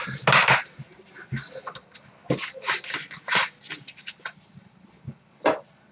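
Upper Deck The Cup hockey card box being opened by hand: the lid is lifted off and the small inner card box handled, giving a string of short, irregular cardboard rustles and scrapes.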